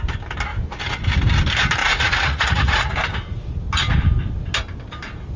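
Metal panels of a folding wood-burning stove scraping and clicking as a plate is slid into place and the stove is assembled, with a rubbing scrape about half a second in and a few sharp clicks near the end, over a steady low rumble of wind.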